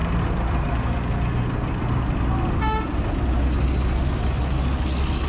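Busy road traffic: a steady low rumble of passing vehicle engines, with one short horn toot about two and a half seconds in.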